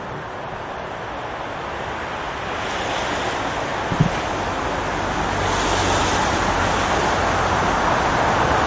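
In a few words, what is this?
wind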